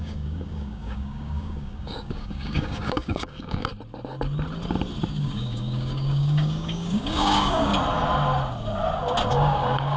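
Drift car's engine heard from inside the cabin, pulling away and accelerating: its pitch climbs, drops sharply at a gear change about halfway through, then climbs again. A few sharp knocks come just before it starts pulling.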